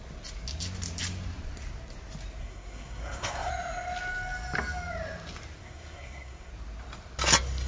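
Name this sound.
rooster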